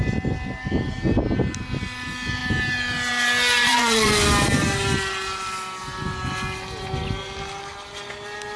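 Nitro (glow-fuel) engine of an RC model plane buzzing as the plane makes a pass: the buzz grows louder and its pitch drops about three and a half to four and a half seconds in as the plane goes by, then it carries on lower and fainter as the plane flies away. Gusts of wind rumble on the microphone.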